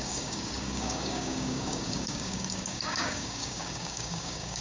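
Dough fritters (bolinhos de chuva) deep-frying in hot oil: a steady sizzle with many small sharp crackles and pops.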